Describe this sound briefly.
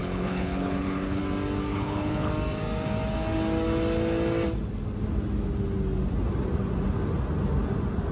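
Supercharged 3.0 V6 of a modified 2015 Audi S5 heard from inside the cabin at full throttle in a roll race.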